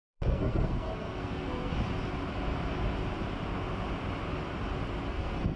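Sound starts abruptly about half a second in: a steady low rumble from the Boeing 747-8F's four GEnx jet engines on approach to land, mixed with wind buffeting the microphone.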